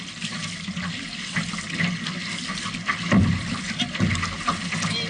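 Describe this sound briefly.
Six-person outrigger canoe under way: paddle blades dipping and pulling through the water stroke after stroke, with water splashing and rushing along the hull.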